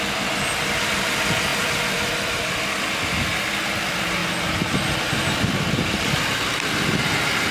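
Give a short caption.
The 4.6-litre V8 of a 2007 Ford Crown Victoria Police Interceptor idling steadily, heard from outside the car.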